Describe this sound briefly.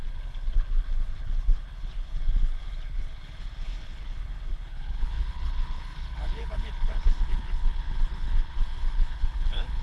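A boda-boda motorcycle riding along a dirt road, heard from on board. Heavy wind buffeting on the microphone covers the small engine's steady running.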